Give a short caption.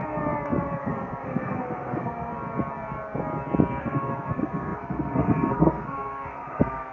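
Civil defence siren sounding a test.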